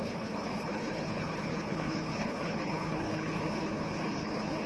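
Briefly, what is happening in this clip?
JCB 3DX backhoe loader's diesel engine running steadily under load while the backhoe arm digs into the hillside.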